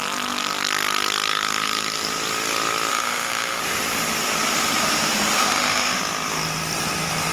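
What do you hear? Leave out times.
Road traffic on a wet road: tyres hissing and engines of motorcycles, cars and buses running past.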